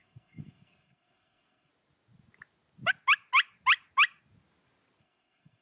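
A quick run of five loud turkey yelps, about four a second, each note sliding upward in pitch, with one softer yelp just before the run.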